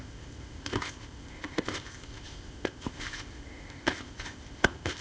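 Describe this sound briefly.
Slime being stirred in a bowl: irregular clicks, taps and short scrapes of the utensil against the bowl.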